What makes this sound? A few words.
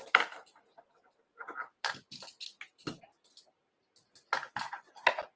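handling noise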